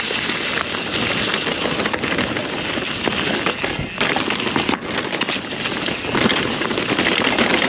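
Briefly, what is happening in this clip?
Mountain bike descending a rough woodland trail: continuous rushing of wind over the camera microphone and tyres on dirt, broken by frequent sharp clatters and knocks as the bike jolts over roots and bumps.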